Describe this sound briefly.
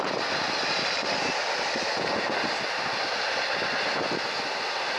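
Double-stack container freight cars rolling past.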